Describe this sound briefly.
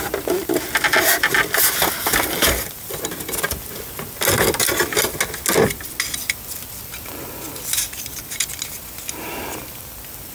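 Xbox Series X parts handled by hand: plastic rubbing and scraping, with scattered clicks and a few sharp knocks as the pieces are moved about.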